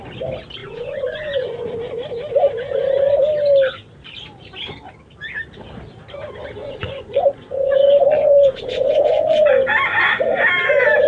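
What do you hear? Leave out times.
Domestic pigeons cooing, many coos repeating and overlapping from several birds.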